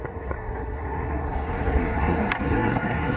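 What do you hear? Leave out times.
WDP4D diesel locomotive passing with its express train in heavy rain.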